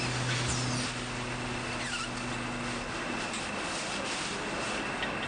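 Garbage compactor truck running at its rear loading hopper, its engine and packer making a steady hum that drops away about three seconds in, over constant machine noise.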